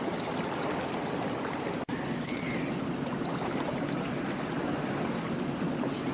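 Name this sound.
water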